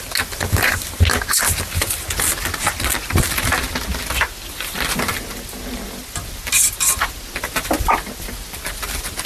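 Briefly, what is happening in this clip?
Baby squirrels' claws scratching and pattering on a woven blanket as they climb, in irregular clicks and scrapes.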